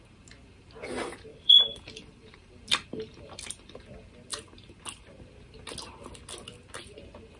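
A person chewing a bite of hard-boiled egg with wet mouth sounds and irregular small clicks. A single sharp, loud click about one and a half seconds in stands out above the rest.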